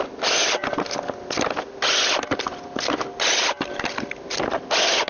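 A pine board sliding and scraping across a miter saw's table and fence in four short strokes, with small knocks and clicks of the wood being handled; the saw is not running.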